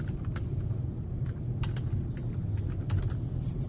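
Typing on a computer keyboard: a quick, irregular run of keystrokes over a steady low hum.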